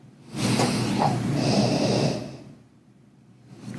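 A long sniff through the nose at a glass of beer, smelling its aroma. It starts about half a second in and lasts about two seconds.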